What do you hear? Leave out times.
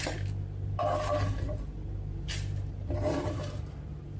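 Dry-roasted whole spices, mostly coriander seeds with dried red chillies and bay leaves, being scooped from a frying pan into a plastic grinder jar.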